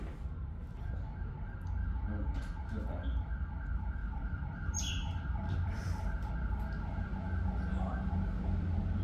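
Steady low rumble of street traffic with a faint, steady high tone over it, and a brief high squeak about four and a half seconds in.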